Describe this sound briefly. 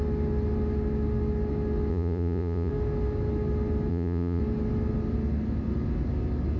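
Cabin noise of an Airbus A321-200 in flight, heard from a window seat over the wing: a loud, steady engine and airflow roar with a steady hum of several tones.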